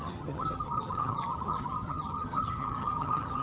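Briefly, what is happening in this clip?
A chorus of caged zebra doves (perkutut) cooing at once, many overlapping bouts of rapid staccato coos around one pitch, over a low background rumble.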